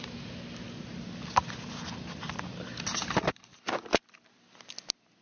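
Steady outdoor background noise with a low hum, with light taps and clicks of handling as a shoe is set down on a canvas board. The background cuts off suddenly about three seconds in, leaving a few sharp clicks over near quiet.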